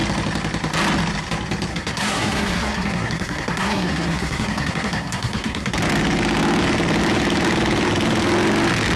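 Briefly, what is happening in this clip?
V-twin cruiser motorcycles revved hard with flamethrower exhausts. The first bike is blipped with sharp bangs from the exhaust.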